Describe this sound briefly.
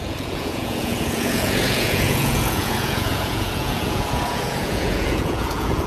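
A motor vehicle passing close by.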